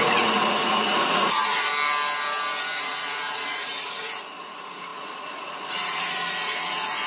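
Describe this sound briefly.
Large segmented circular saw blade of a stone block cutter grinding through a granite block under a water spray, a steady hissing grind. The sound jumps abruptly between louder and quieter stretches several times.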